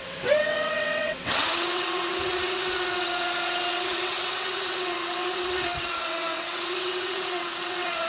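Makita M3600 plunge router's motor whining as it cuts into a hardwood workbench leg to rough out a mortise. A short burst starts about half a second in, then the router runs steadily for about seven seconds and winds down with a falling pitch near the end.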